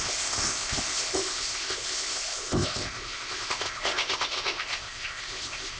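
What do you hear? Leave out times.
Kitchen sink tap running steadily while hands are washed under it.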